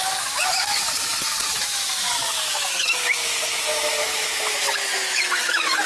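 A small paint roller squeaking in short high-pitched bursts as it is rolled back and forth over a wooden board. A faint, steady tone slowly rises and then falls in pitch underneath.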